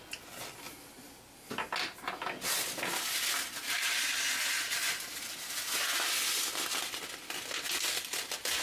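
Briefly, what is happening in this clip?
A pencil tip and fingertips scraping and tapping loose rock-debris scatter into place in glue along the base of a model wall, a rapid string of small gritty clicks and scratches.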